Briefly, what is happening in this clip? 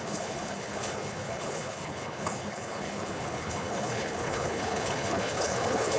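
Smashed Yukon gold potatoes frying in butter in a cast iron skillet.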